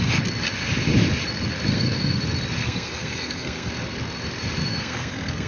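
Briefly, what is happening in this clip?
Wind buffeting a phone's microphone and road noise from a bicycle being ridden.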